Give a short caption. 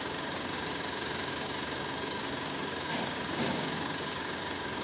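Mitsubishi Pajero Sport Dakar's diesel engine idling steadily with a clattering knock, heard with the hood open.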